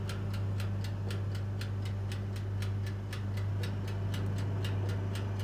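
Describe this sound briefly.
Rapid, even ticking of an electric oven's mechanical timer over a low, steady hum.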